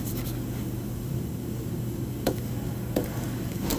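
A few short, sharp taps of a pen stylus on a tablet, with uneven gaps between them, over a faint steady low hum.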